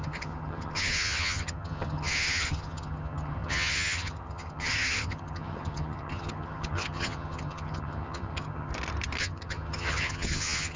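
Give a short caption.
Via ferrata carabiners sliding and scraping along the steel safety cable: about twenty short metallic rasps at irregular intervals, over a steady low rumble.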